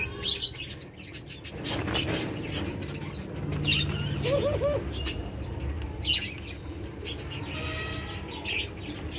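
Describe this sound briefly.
Pet doves in a wire cage flapping their wings and scuffling in repeated short flurries as two of them fight, with a few short bird calls between the flurries.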